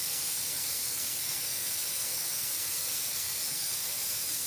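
Steady, even hiss with a faint low hum beneath it. The batter pouring into the dish makes no distinct sound of its own.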